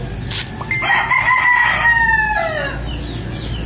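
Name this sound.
rooster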